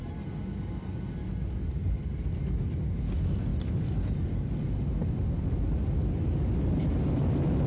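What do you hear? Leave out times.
Jet airliner's turbofan engines and airframe heard inside the cabin during the landing roll.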